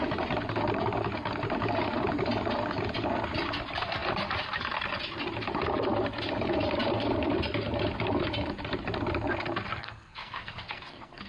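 Degus running in their exercise wheel, which gives a fast, steady rattle that drops away for a moment near the end.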